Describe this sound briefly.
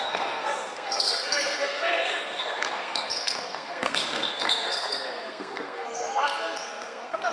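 Basketball game in a large gym hall: the ball bouncing on the hardwood floor, sneakers squeaking, and players and spectators calling out, echoing in the hall.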